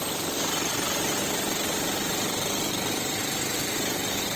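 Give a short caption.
Handheld demolition hammer breaking up a reinforced concrete slab: continuous, rapid, loud hammering of the chisel into the concrete.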